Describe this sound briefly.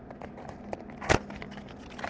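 Hands opening trading card packaging: scattered light crackles and clicks of wrapper and cardboard.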